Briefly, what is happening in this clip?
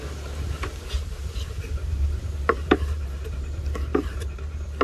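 Kitchen knife slicing a grilled tomahawk steak on a wooden cutting board: irregular clicks and knocks of the blade against the board, over a steady low hum.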